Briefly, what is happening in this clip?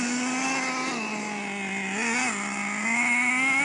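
Small single-cylinder nitro engine of a Team Associated MGT 3.0 RC monster truck running hard, its pitch swinging up and down with the throttle.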